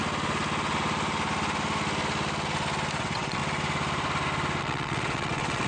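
Small gasoline engine of a pressure washer running steadily, an even low throb with no change in speed.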